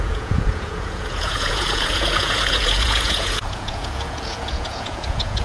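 Water trickling and splashing off a wicker basket of fish as it is lifted out of the river. The sound stops abruptly about three and a half seconds in, and a few faint light ticks follow.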